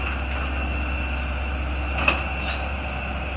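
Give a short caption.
Case crawler excavator demolishing a wooden house: the diesel engine runs steadily with a high whine through it, while repeated cracks, crunches and crashes of splintering timber and falling debris come at irregular moments.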